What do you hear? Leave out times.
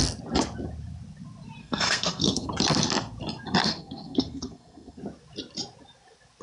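Irregular clicks, knocks and scrapes of handling noise as the camera is put down and things are moved about.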